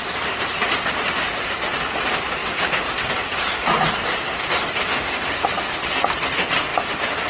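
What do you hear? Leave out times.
Chickens calling.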